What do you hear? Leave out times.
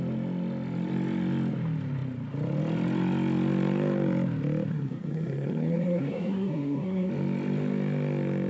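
Old trail motorcycle's engine revving up and down over and over as it is ridden in tight turns and slides on dirt.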